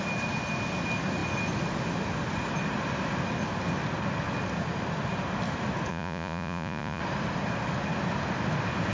Nitra, Slovakia, (6.12.2020, 22:30)
Recorded with AT4022s and MixPre6